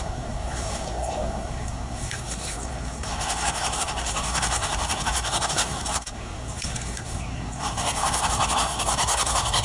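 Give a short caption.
Paintbrush scrubbing black oil paint onto the painting panel.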